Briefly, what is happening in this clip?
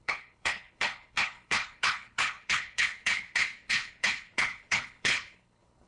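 Hammer driving a nail through a pine board into a soft pewter anchor in a concrete wall: a quick run of about seven blows, a short pause.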